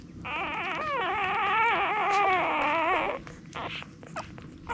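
A newborn Irish Setter puppy crying: one long, wavering, high-pitched cry lasting about three seconds, followed by a few faint short clicks.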